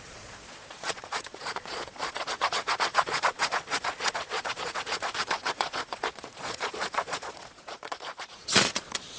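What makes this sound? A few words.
knife scraping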